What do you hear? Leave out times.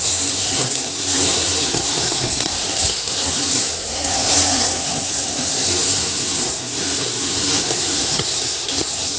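Ogawa BG330 33cc two-stroke brush cutter running near full throttle while its 2.4 mm square nylon line cuts grass.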